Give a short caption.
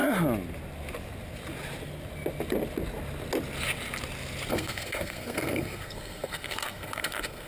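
Irregular knocks, clicks and scrapes of things being handled around a pickup truck.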